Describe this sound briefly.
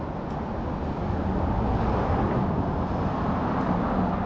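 Road traffic on a city street.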